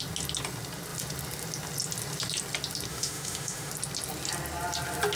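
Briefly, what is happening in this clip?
Chicken lollipops deep-frying in hot oil in a kadai: steady sizzling dense with sharp crackles and pops.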